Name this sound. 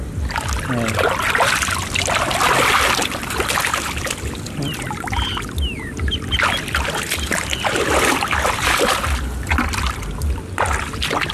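water splashing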